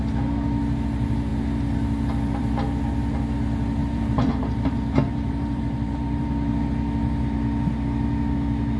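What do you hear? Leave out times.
The engine of heavy track machinery runs steadily throughout, with a few sharp metallic knocks from the track work.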